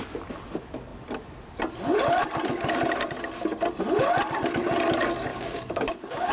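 A walk-behind lawn mower's small engine is cranked over with the recoil pull-starter several times, each pull a rising whir, with the spark plug out and grounded to the cylinder head for a spark test, so the engine spins freely without firing.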